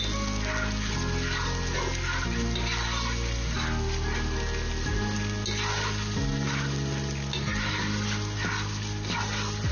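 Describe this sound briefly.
Sliced onions and onion paste frying in mustard and soybean oil, sizzling steadily, while a spatula stirs and scrapes the pan in many short, irregular strokes.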